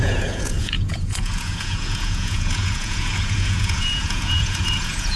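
Baitcasting reel being cranked to retrieve a topwater lure, with steady handling and wind rumble, a single sharp click about a second in, and three short faint high beeps near the end.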